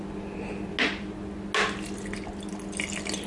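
A small splash of water added to a blender cup of mayonnaise and chipotle: two sharp drips, about half a second in and again just under a second later, over a faint steady hum.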